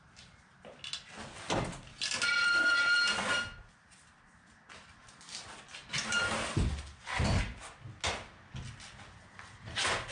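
Honda D16A engine-and-transmission assembly dragged across a concrete garage floor on a blanket: a long scraping screech about one and a half seconds in, then heavy thumps and a few knocks as the assembly shifts.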